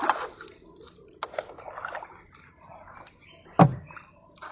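Water dripping and splashing as a wet gill net is hauled hand over hand over the side of a small wooden boat. There are scattered small splashes and one sharp knock on the boat about three and a half seconds in.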